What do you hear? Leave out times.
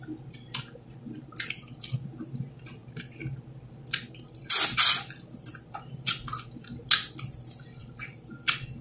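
Close-up eating of crispy fried chicken: bites crunching through the breading and chewing, in irregular bursts of crunches and short clicks.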